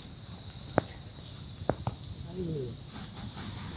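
Steady, high-pitched chorus of insects, with a few sharp clicks about one and two seconds in.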